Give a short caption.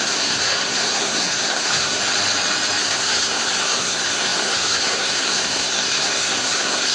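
Electric kitchen mixer-grinder blending a mango drink with ice cream and ice cubes.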